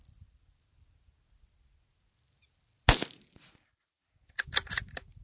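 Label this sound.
rifle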